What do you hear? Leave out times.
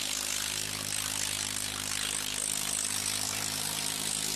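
Farmtrac 60 T20 tractor's diesel engine running steadily at high revs under heavy load, dragging a weighted harrow.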